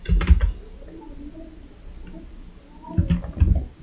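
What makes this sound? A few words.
computer keyboard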